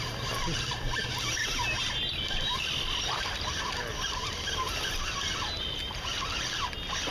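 Fishing reel being cranked, reeling in a hooked largemouth bass.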